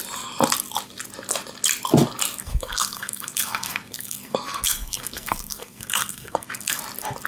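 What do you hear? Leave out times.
Chewing and biting grilled chicken close to the microphone: irregular crunches and wet mouth clicks.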